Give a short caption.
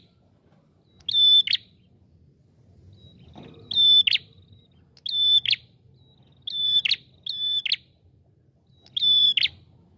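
Red-headed prenjak (prenjak kepala merah) calling.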